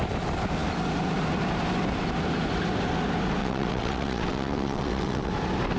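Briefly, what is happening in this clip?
A Sodikart rental kart's engine running flat out on track, heard from onboard with wind rushing over the microphone.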